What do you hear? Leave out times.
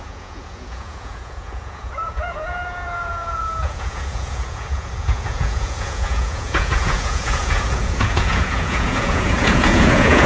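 Steam train passing close by.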